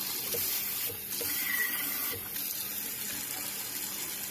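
Water running from a newly installed Moen kitchen faucet into the sink basin, a steady splashing hiss, as the new faucet is tested.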